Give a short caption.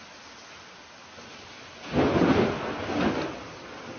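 Steady rain with thunder.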